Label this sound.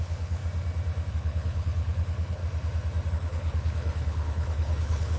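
train horn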